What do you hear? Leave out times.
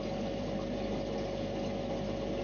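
Aquarium pump and filter running: a steady trickle of water over a constant motor hum.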